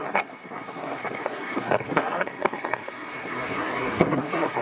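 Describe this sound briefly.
Boeing 747-400 jet engines at takeoff thrust on the takeoff roll.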